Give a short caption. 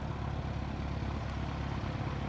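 An engine running steadily at a distance, a low hum under a hiss that sweeps slowly up and down in pitch.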